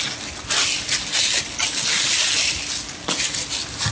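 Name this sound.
plastic wrap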